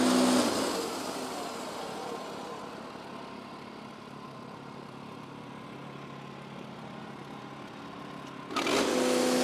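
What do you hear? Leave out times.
Wood-Mizer LX55 band sawmill running loudly, its engine and band blade going.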